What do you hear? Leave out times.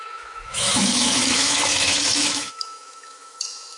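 A water tap running into a sink in two spells.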